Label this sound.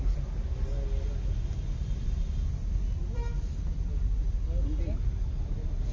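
traffic noise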